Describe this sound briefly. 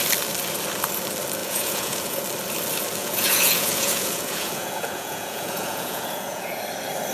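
Water heating in a hand-hammered carbon steel wok over a high-pressure propane wok burner: a steady sizzling hiss as bubbles form on the hot bottom of the wok, swelling into louder crackling spells a few times.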